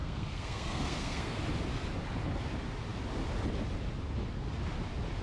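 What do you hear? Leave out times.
Strong wind buffeting the microphone with a steady low rumble, over rough sea breaking in white surf against a rocky shore.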